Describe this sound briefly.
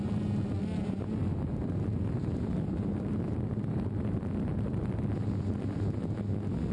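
DJI Phantom 2 quadcopter's four motors and propellers buzzing steadily, heard up close from the GoPro mounted on the drone.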